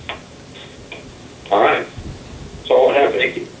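A quiet pause in a press conference, broken by a single click and a short breathy noise. Near the end a man's voice comes in over a telephone line.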